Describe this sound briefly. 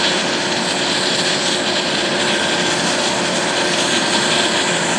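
Airbus AS365 N3 Dauphin 2 helicopter running steadily on the ground, its twin Arriel turbines whining and the main rotor and Fenestron ducted tail rotor turning, with a high rushing hiss that swells and fades slowly.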